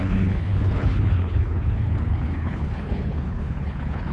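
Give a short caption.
Street traffic: vehicle engines running and passing, a steady low rumble with engine hums that rise and fade as vehicles go by.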